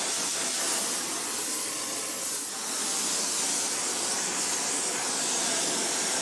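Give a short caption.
Oxy-propane brazing torch flame hissing steadily as it heats bronze bearing halves, with a propane gas ring burning under the work. The hiss dips briefly a few times.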